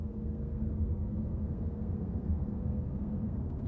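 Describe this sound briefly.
Peugeot 3008 heard from inside the cabin while driving.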